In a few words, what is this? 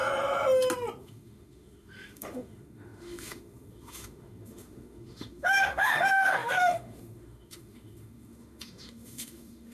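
rooster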